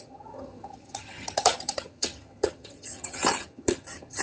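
Close-up eating sounds: wet lip smacks and chewing clicks, with a short slurp of pasta noodles being sucked in off a fork near the end.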